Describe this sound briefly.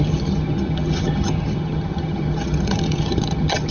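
Scissors cutting paper: quiet snipping.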